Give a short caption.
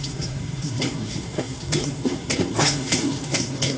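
Minced garlic sizzling in hot oil in a metal wok, a steady hiss dotted with many small crackles and pops, at the early sautéing stage before the garlic browns. A spatula stirs and scrapes against the wok now and then.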